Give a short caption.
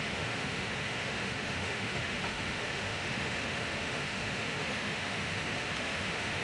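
Heavy rain falling steadily, a dense, even hiss without breaks or thunder.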